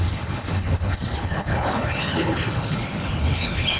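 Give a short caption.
Small birds singing faintly.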